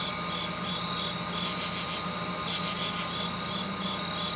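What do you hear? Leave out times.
Night insects chirping in rapid pulsed trains, with now and then a short higher buzz, over a constant low hum.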